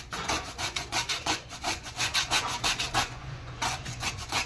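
A piece of coconut being grated on a handheld metal grater: quick rasping strokes, about three or four a second, with a brief pause a little past the three-second mark.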